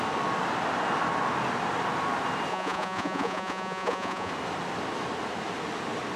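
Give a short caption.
Steady wash of road traffic from cars passing on a multi-lane road.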